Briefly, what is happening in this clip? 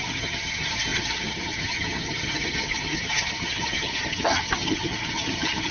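Water running from an outdoor wall tap and splashing below in a steady rush.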